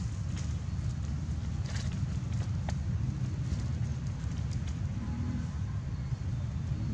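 Steady low rumble of wind buffeting the microphone outdoors, with a few faint clicks about one and a half and two and a half seconds in.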